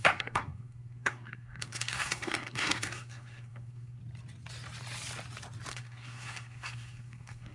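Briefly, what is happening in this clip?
Newspaper and sketchbook paper rustling and crinkling as the sheets are lifted and turned, in a few long rustles, with several sharp knocks. A steady low hum runs underneath.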